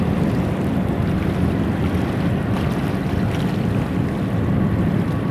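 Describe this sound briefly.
Marine diesel engines of harbour tugs pushing a large bulk carrier: a steady low drone, with wind on the microphone.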